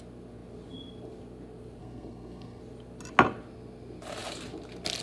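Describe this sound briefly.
Kitchen clatter at a cutting board.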